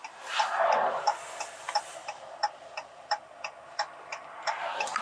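Ram pickup's hazard-light flasher ticking evenly in the cab, about three clicks every two seconds, faint; the truck is stopped at the roadside with its hazards on. A soft rustle about half a second in.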